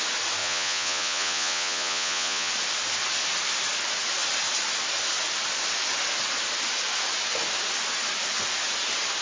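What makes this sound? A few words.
waterfall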